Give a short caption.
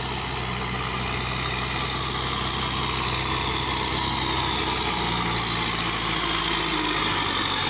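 Kubota M6040SU tractor's four-cylinder diesel engine running as the tractor approaches, growing steadily louder.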